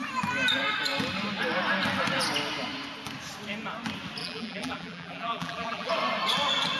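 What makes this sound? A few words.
basketball game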